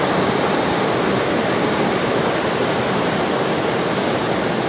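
Ocean surf: a steady rush of breaking waves and whitewater in the shallows.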